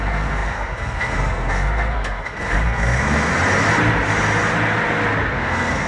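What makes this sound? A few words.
car engine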